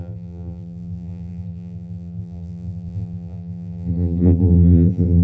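A steady low hum throughout, with a man's voice making a wordless, wavering hum for about two seconds near the end.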